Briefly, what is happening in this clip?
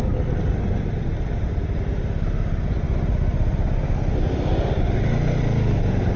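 Motorcycle engine running at low speed while riding, heard from a camera mounted on the bike, with a low wind rumble on the microphone.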